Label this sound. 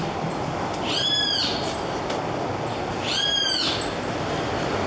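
bird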